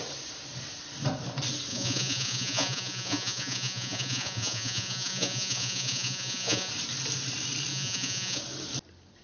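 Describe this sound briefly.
Tap water running and splashing into a stainless steel kitchen sink.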